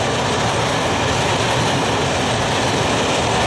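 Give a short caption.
Long freight train of loaded log wagons behind an Sr1 electric locomotive rolling past close by.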